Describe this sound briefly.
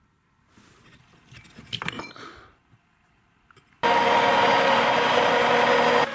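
Electric meat grinder.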